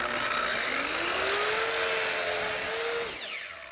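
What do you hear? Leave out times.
Kreg Adaptive Cutting System plunge track saw starting up and crosscutting a wooden board along its guide track.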